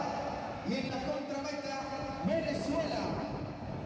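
Indistinct speech in a large echoing hall, most likely the arena announcer's voice over the public-address system.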